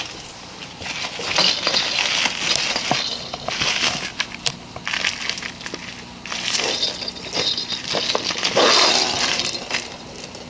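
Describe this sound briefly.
Clear plastic bag crinkling in repeated bursts as a ferret burrows and wriggles inside it among toy balls, with a few sharp clicks and clinks.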